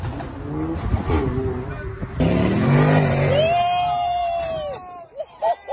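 Car engine and traffic noise, then after a cut a louder car engine revving with tyre noise as the car slides off the road. This is followed by people crying out in reaction: one long rising-and-falling shout, then several short ones.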